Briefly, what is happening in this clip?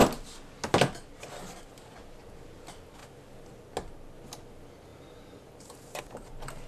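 Small tools and RC car parts being handled on a workbench.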